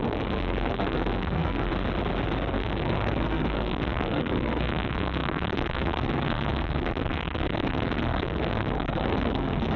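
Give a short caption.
Go-kart engine running hard as the kart laps the track, heard from a camera mounted on the kart itself: a loud, steady engine noise without a break.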